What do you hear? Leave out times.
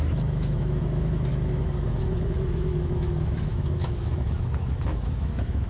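Turbocharged Polaris RZR side-by-side engine running and revving up and down as it crawls up a rough, rocky trail.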